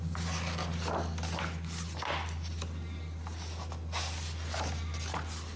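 Pages of a picture book being turned and smoothed flat by hand: soft paper rustles and a few light taps, the loudest about two seconds in. A faint low hum runs underneath.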